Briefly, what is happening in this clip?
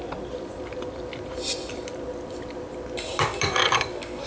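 Dishes and utensils clinking and clattering.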